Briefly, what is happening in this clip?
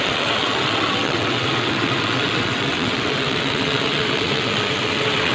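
Water spray washing down a refrigeration evaporator unit: a steady hiss over a low machine hum.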